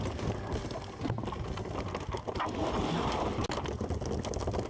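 Cast net being handled on a boat deck: knocks and rattles, with water splashing off the net. A sharp knock about a second in is the loudest sound, with another knock followed by a brief rush of splashing near the middle.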